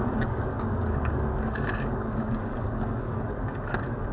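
Steady driving noise of a car at speed, heard inside the cabin: a dense rumble of tyres, wind and engine, with a few faint clicks.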